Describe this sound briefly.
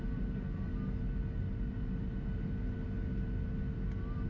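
Cabin noise inside a Boeing 737-700 taxiing: the CFM56-7B turbofans running at low power, a steady rumble with a steady high whine over it.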